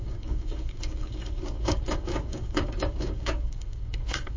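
Torx screwdriver turning and loosening the screws that hold the side panel of a desktop PC case: a run of small, irregular clicks and scrapes of metal on metal, with one sharper click about four seconds in.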